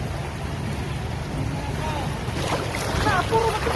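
Steady noise of fast-flowing shallow river water close to the microphone, with wind buffeting the mic. In the second half, short high calls and laughter from people in the water come in over it.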